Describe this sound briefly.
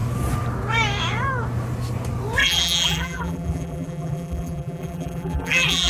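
Domestic cat meowing repeatedly, about five separate meows that rise and fall in pitch.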